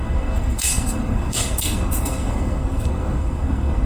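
Plier-style dog nail clippers snipping through overgrown nails: one sharp snap about a second in, then several fainter clicks, over a low steady hum.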